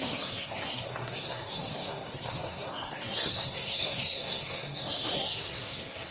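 Chickpea stock boiling hard in an aluminium pot, with steady bubbling, hissing and small pops.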